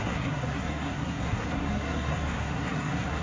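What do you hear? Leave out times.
Diesel engine of an asphalt paver running steadily at close range, with a steady hum.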